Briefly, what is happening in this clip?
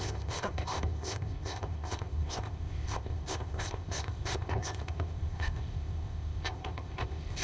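Ratchet wrench clicking in short quick runs as the power steering reservoir is bolted back in place.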